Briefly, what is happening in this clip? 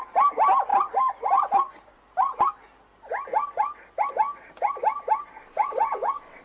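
Zebras barking: runs of short, quickly repeated yelping calls.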